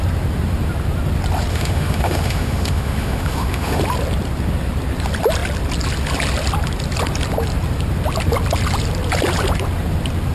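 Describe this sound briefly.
Small hooked sea bass splashing at the water's surface as it is reeled in and grabbed by hand.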